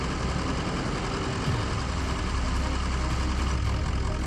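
Heavy excavator diesel engine running steadily, a deep low rumble.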